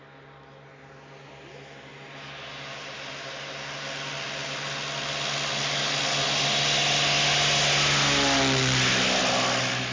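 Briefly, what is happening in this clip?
Air Tractor 502 agricultural plane's turboprop engine and propeller growing steadily louder as it flies in low toward the microphone, a steady engine hum joined by a rising rushing hiss.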